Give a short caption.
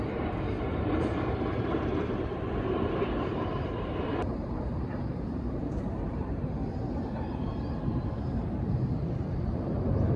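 Jet engine noise from Blue Impulse Kawasaki T-4 jet trainers passing overhead in formation.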